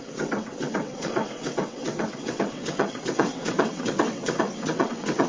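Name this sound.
model steam engine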